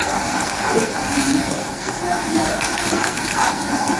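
Knife cutting through the crisp breadcrumb-and-sesame crust of a fried chicken-and-potato finger: an irregular run of crackling crunches.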